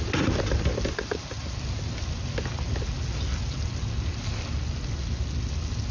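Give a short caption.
Sausage and cabbage sizzling faintly in a hot cast iron skillet with the burner just turned off.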